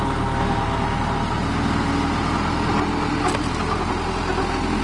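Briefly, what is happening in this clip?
Case 1840 skid steer's diesel engine running steadily.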